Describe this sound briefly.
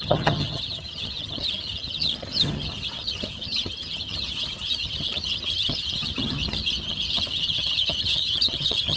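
A large flock of young chicks peeping without pause, many high chirps overlapping into one continuous chorus.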